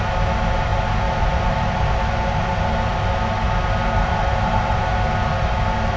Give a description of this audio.
the resonance inside a window frame at the base of a mountain watchtower which also provided power to a ski-lift